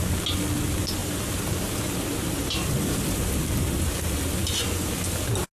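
Small banana-and-wheat batter fritters deep-frying in hot oil in a wok: a steady, soft sizzle with a few short sharp ticks. The sound cuts off suddenly near the end.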